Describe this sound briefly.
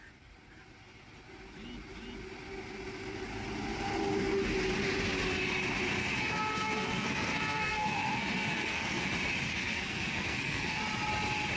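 Jan Shatabdi Express passenger train running through a station at speed.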